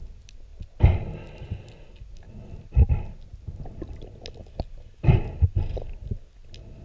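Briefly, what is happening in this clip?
Underwater recording of water moving around a diver's camera.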